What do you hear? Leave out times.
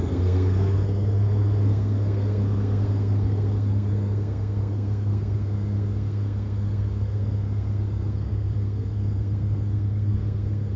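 Dash 8 Q400's turboprop engines and six-bladed propellers heard from inside the cabin beside the wing: a steady drone.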